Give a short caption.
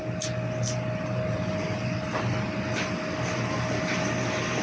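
Steady low electric hum of room cooling equipment, with a faint thin tone held above it. About six short, sharp clicks are scattered through it.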